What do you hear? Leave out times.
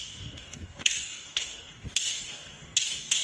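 Long wooden sticks clacking against each other in stick-fighting sparring: about twenty sharp strikes at an uneven pace, some in quick pairs.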